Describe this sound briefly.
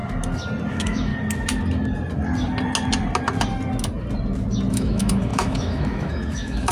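Socket ratchet wrench working the bolt that holds the ABS sensor on a scooter's rear wheel, to remove the sensor.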